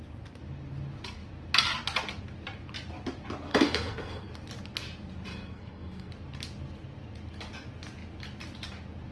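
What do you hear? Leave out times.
Hands handling small parts and packaging on a workbench while fetching a replacement Face ID flex cable: scattered light clicks and taps.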